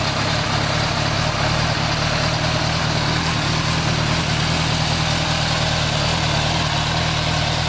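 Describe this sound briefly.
MV Agusta Brutale 920 inline-four motorcycle engine idling steadily, heard close to the bike.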